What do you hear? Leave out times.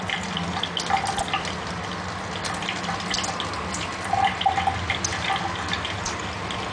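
Thin stream of water from a kitchen tap running into a stainless steel sink.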